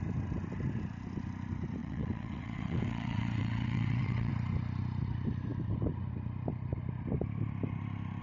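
Triumph Street Triple R 675's inline three-cylinder engine running at low revs as the bike circles slowly in a parking-lot drill. It gets louder as the bike passes close by in the middle, then eases off as it moves away.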